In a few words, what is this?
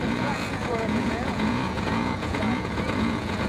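speedway motorcycle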